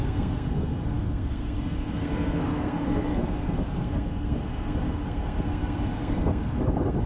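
JCB Fastrac 4220's 6.6-litre six-cylinder diesel engine running steadily.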